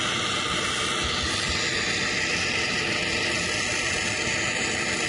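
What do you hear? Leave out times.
Can of Great Stuff expanding spray foam discharging into a closed wall cavity.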